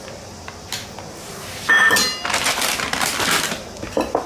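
A stainless steel measuring cup clinks against a steel mixing bowl about two seconds in, with a short metallic ring, followed by a couple of seconds of rustling and scraping and a few light clicks of steelware near the end.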